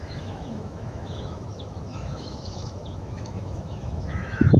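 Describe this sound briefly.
Birds calling: scattered short high chirps and chattering notes.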